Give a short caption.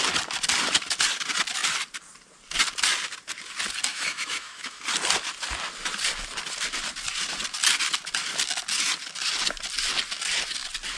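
Snowshoes crunching into packed snow in a steady run of footsteps, their crampons digging in on a downhill trail.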